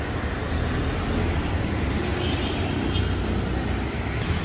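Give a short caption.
City street traffic noise: a steady wash of passing vehicles on the avenue.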